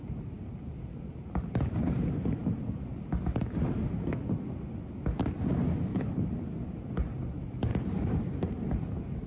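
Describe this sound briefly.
Fireworks display.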